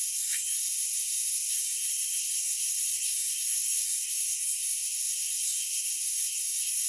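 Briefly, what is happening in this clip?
Steady, high-pitched chorus of night insects.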